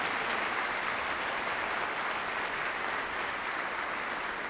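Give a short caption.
Audience applause in a hall.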